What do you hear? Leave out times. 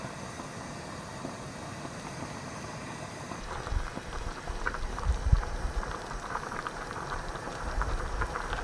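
Cream soup simmering and bubbling in a saucepan while a spatula stirs it, with some low knocks.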